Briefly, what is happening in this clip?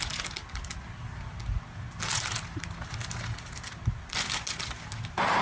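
Plastic chip bags crinkling as a kitten lies hugging them and a hand handles them, in several short bursts of rustling.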